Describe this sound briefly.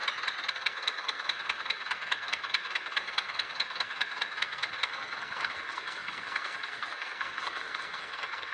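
Escorts diesel tractor engine running hard with a rapid, even knock, straining to drive its wheels out of deep mud.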